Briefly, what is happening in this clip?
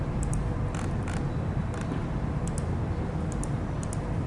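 About a dozen sharp clicks of a computer mouse at irregular intervals, over a steady low hum.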